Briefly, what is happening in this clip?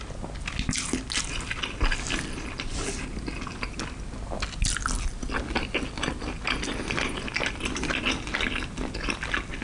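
Close-miked chewing and slurping of angel hair pasta: wet mouth sounds with many sharp clicks scattered throughout.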